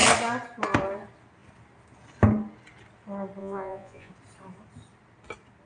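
A man singing 'la-da' and humming a short tune to himself, with a few sharp clicks as fried fritters are set down on a plate.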